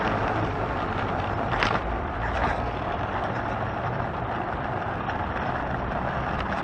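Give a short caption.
Steady wind and rolling noise from riding an Oxelo Town 9 EF electric kick scooter.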